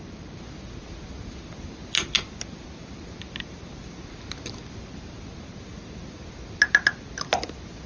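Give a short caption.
Small plastic makeup containers clicking as their lids are snapped open and shut.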